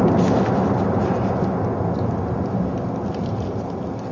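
Low rumble of an exploding target's blast dying away, fading steadily. There is a sharp crack at the very start and another about half a second in.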